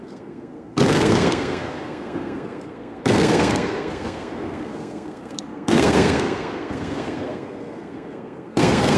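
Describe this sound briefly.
Funke Fermata 100A compound fireworks cake firing.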